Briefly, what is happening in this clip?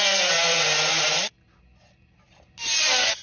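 Handheld rotary tool grinding the pressed steel of a 1970s Tonka toy dump truck in several bursts, its whine rising and falling as it bites and frees.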